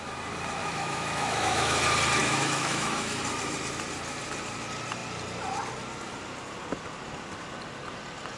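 A road vehicle passing close by on the street, its engine and tyre noise swelling to a peak about two and a half seconds in, then fading away.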